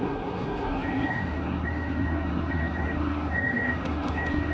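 Heavy vehicle's reversing alarm beeping steadily, about one short high beep every 0.8 seconds from about a second in, over the low steady drone of a heavy engine running.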